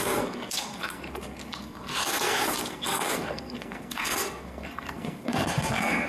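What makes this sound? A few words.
slurping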